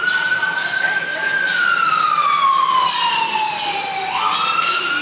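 Emergency vehicle siren wailing. Its tone slides slowly down for a couple of seconds, then climbs quickly again a little past the middle.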